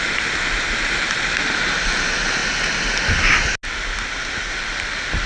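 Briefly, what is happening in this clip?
Steady rushing of a mountain stream.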